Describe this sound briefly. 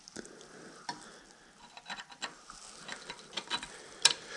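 Light metallic clicks and ticks of a Yamaha RD50's steering head bearing parts, the loose steel balls and bearing races, being seated by hand in the top of the frame's head tube.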